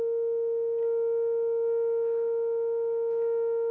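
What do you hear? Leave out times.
Loudspeaker playing a steady pure tone at about 462 Hz, tuned to a glass beaker's resonant frequency to shake it apart.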